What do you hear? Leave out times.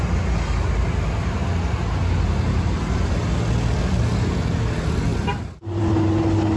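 Heavy trucks' diesel engines running under load as they climb a steep grade, a continuous low drone.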